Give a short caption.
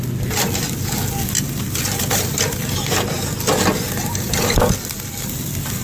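Whole catfish grilling over charcoal: sizzling with scattered sharp crackles of the burning coals.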